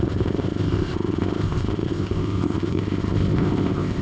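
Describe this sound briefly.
Dirt bike engine running on a rough forest trail, its pitch rising and falling as the throttle is worked up and down.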